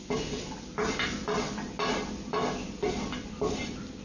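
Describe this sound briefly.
Fried chopped onions being scraped off a hot nonstick pan into a steel plate with a spoon: a faint sizzle dying away.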